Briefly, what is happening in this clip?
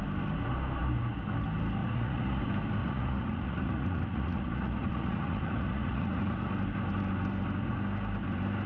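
Mini jet boat's Sea-Doo engine running at speed with a steady drone.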